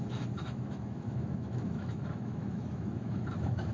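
Steady low rumble of a moving passenger vehicle, heard from inside the passenger cabin.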